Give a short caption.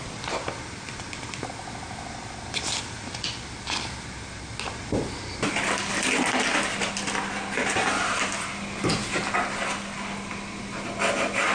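Cardboard pattern pieces being handled, cut and traced with a pencil.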